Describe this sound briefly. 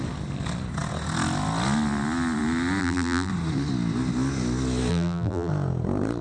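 Motocross bikes racing round the dirt track, their engines revving up and down in repeated waves as riders accelerate and shift. There are a few brief sharp knocks in between.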